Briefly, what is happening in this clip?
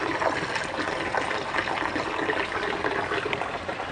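Swimming pool water trickling and running steadily.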